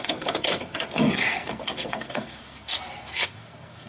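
Scattered metal clicks and knocks of hand tools working bushings into a truck's torque arm mount, with a short, louder, rougher stretch about a second in.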